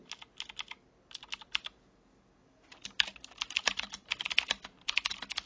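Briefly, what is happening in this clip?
Typing on a Kemove SnowFox 61 60% mechanical keyboard with clicky Gateron Blue switches.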